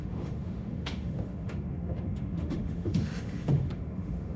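A few faint clicks and light knocks from a CyberPower UPS being handled as it is plugged in and switched on, over a low steady hum.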